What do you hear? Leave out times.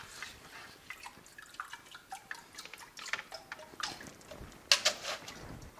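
Water sloshing as hands swish a mesh bag of pea seeds around in a plastic bucket of rinse water, working the sanitizer off the seeds.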